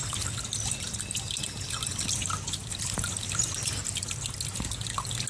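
Shallow creek water trickling over rock ledges, with many small irregular drips and plinks.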